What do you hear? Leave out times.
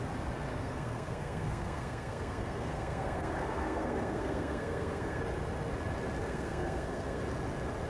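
Jet engines of a twin-engine widebody airliner running near idle as it taxis onto the runway: a steady rumble with a thin high whine that drifts slightly down, swelling a little a few times.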